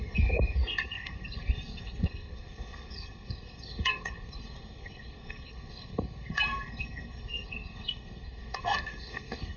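Small birds chirping and twittering in quick, short notes, with a few sharp clinks, the loudest about six and a half seconds in.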